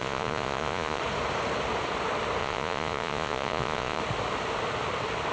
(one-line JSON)
{"title": "Stadtgarten, Essen, Deutschland - essen, stadtgarten, lake fountain", "date": "2014-04-14 18:30:00", "description": "Im Stadtgarten an einem kleinen Teich. Der Klang der Wasserfontäne.\nIm Hintergrund ein singender Obdachloser. Ein Wasservogel chirpt in kurzen Impulsen.\nIn the city garden at a small lake. The sound of the fountain. In the background a homeless singing.\nProjekt - Stadtklang//: Hörorte - topographic field recordings and social ambiences", "latitude": "51.44", "longitude": "7.01", "altitude": "104", "timezone": "Europe/Berlin"}